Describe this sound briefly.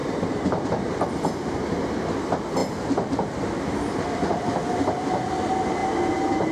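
Southeastern electric multiple-unit trains running close past a station platform.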